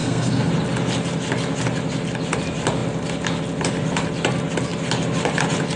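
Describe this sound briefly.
Spoon stirring thick chocolate cake batter in a plastic bowl.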